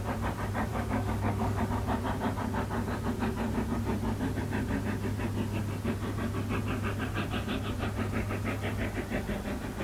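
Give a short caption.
Brienz Rothorn Bahn rack steam locomotive climbing the mountain grade, its exhaust blast going as rapid, steady, even chuffs, with a steady low hum underneath.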